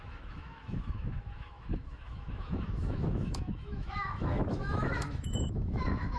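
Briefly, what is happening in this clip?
Seagulls calling as they fly around a high tower, over a steady rumble of wind on the microphone.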